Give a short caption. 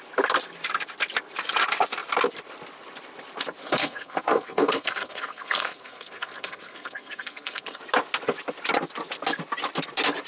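Irregular clatter, knocks and rustling of things being picked up and set down as a bedroom floor is cleared of clothes, a box and shoes.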